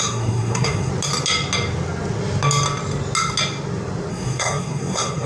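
A spoon clinking and scraping against a cut-glass dish as chopped raw mango is scraped off it into a glass bowl. There are about a dozen irregular clinks, each with a short glassy ring.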